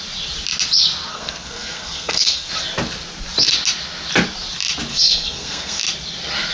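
Hot glue gun being worked: irregular sharp clicks and short high creaks from its trigger as glue is fed under carpet felt.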